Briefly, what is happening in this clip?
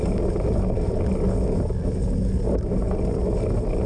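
Steady rumble of a cyclocross bike riding over rough off-road ground, with wind rushing over the microphone.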